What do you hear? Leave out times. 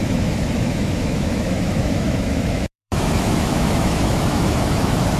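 The River Clyde in spate after heavy rain, rushing over rapids and falls in a steady, even wash of water noise.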